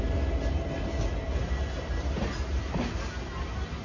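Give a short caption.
Train running on the rails.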